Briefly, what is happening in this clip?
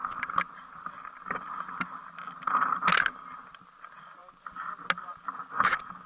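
Mountain bike riding over a rough, muddy trail: a steady rolling noise with sharp knocks and rattles of the bike over bumps.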